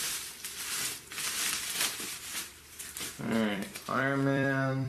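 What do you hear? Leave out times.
Bubble wrap and plastic wrapping crinkling and crackling, with many small clicks, as a wrapped bundle of comic books is pulled open by hand.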